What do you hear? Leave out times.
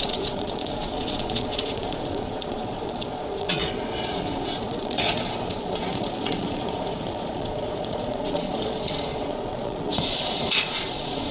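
Egg-dipped bread slice frying in melted butter on a cast-iron dosa pan over a low flame.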